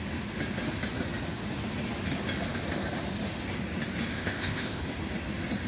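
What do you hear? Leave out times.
Freight cars of a CSX local freight train rolling past close by: a steady, loud rumble of steel wheels on the rails.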